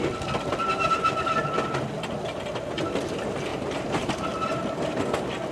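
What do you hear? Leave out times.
Open passenger car of a small train rolling along the track.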